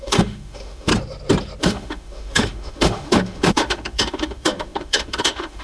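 Screwdriver knocking out an electrical knockout in the Fahrenheat FUH54 heater's sheet-metal wiring compartment: a rapid, irregular series of sharp taps and knocks, about two a second.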